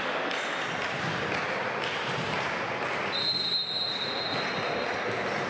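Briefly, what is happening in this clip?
Echoing hall din from spectators and players on a volleyball court.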